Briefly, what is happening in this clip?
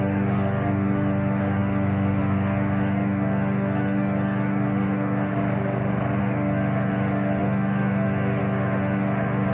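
Evatech robotic lawn mower running steadily on autopilot, a constant hum with no change in pitch as it drives across the grass.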